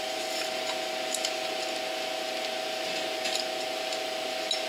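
A few faint, sharp metallic clicks from hand work on the exhaust extension's flange fasteners at the cylinder of a two-stroke ATV engine, the sharpest near the end, over a steady hum.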